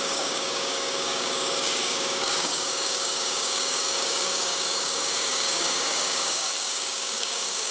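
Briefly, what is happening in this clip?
Automated foil cutting and separation machine running.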